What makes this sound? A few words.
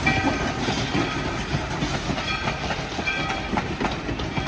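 steam train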